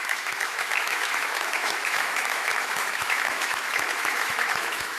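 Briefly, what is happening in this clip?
Audience applauding steadily, with nearby claps from the presenter at the lectern microphone.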